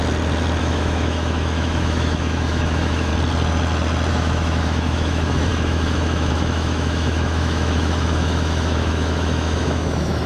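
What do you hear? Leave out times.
Oliver tractor engine running steadily at road speed, heard close from the operator's seat.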